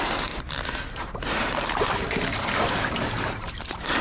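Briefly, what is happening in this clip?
Water trickling and sloshing as it streams off a heavy wire-mesh fish trap full of fish that is being hauled out of the river.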